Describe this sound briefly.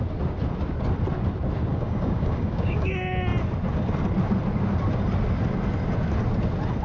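Wooden roller coaster train rolling over its track, a steady rumble with clatter from the wheels.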